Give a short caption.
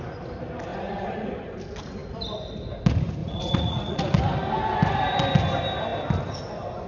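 A volleyball thudding on a hardwood sports-hall floor, a series of short low thuds, with brief sneaker squeaks and players' voices echoing in the large hall.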